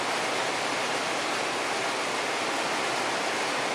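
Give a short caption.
Many narrow-fabric needle looms weaving polyester boning tape, running together as one loud, steady mechanical noise with no pauses.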